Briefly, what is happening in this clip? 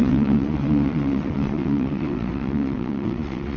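DR class V100 diesel locomotive pushing a train of hopper wagons past. Its engine runs steadily and grows louder as the locomotive goes by.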